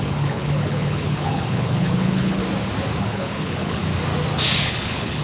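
City bus diesel engine running close by as the bus moves in, its pitch rising and then falling. About four and a half seconds in comes a short, loud hiss of the air brakes.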